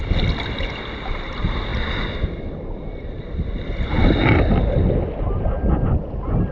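Sea surf washing in with wind buffeting the microphone, swelling loudest about four seconds in.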